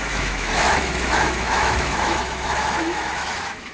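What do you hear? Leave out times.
Heavy six-wheel off-road truck's engine running with a low, steady drone as the truck crawls through a trench.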